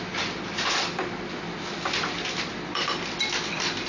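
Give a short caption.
Metal spoon clinking and scraping against ceramic bowls as food is spooned from one bowl into another.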